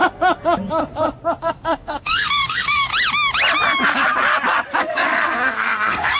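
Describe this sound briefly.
Men laughing loudly.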